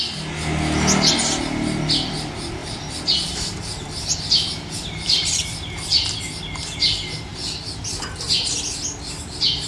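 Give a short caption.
Small birds chirping.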